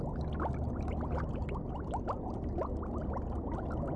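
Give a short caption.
Underwater ambience: continuous bubbling and gurgling water, dense with small crackling bubble ticks, over a steady low rumble.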